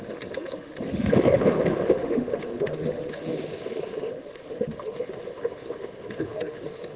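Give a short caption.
Scuba diver breathing through a regulator, recorded underwater: a short hiss on each breath in.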